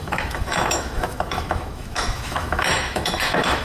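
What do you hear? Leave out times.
A 27 mm wrench working loose the steel top cap of a KTM 65 SX front fork: irregular metal clicks and clinks as the wrench is turned and refitted on the cap's flats.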